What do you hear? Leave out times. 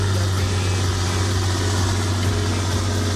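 John Deere 7830 tractor's six-cylinder diesel engine running steadily at working revs, under load from the round baler it is pulling through hay windrows. A steady, even drone with a strong low hum.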